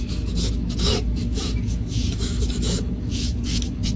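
Graphite pencil scratching across paper in a series of short strokes, drawing the lines of a neck, over a faint steady low hum.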